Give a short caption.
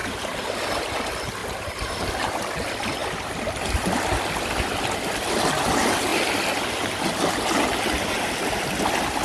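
Small sea waves lapping and washing against shoreline rocks.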